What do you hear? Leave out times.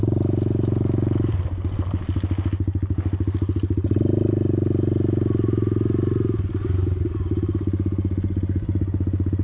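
Small air-cooled four-stroke single-cylinder pit bike engine with an aftermarket full exhaust, running steadily at a low, even throttle as the bike rides a gravel dirt track.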